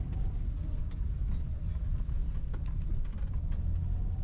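Road noise inside a moving car's cabin: a steady low rumble from the engine and tyres, with a few faint knocks.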